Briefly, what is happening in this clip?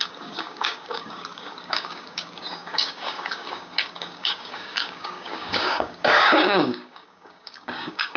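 Close-up chewing of beef tripe and rice: wet, sticky mouth clicks and smacking going on all through.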